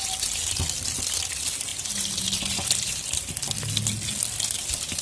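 Tap water running and splashing over raw chicken pieces in a plastic colander in a steel sink while a hand turns and rubs them clean, with small knocks of the pieces and colander.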